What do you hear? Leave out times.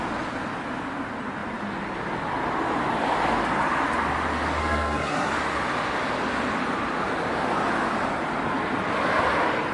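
Steady vehicle noise, an even rushing hum.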